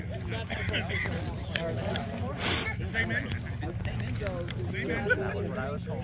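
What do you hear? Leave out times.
Onlookers chattering in the background.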